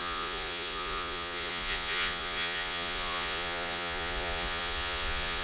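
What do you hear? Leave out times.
Urad dal murukku dough deep-frying in hot coconut oil, sizzling and bubbling steadily.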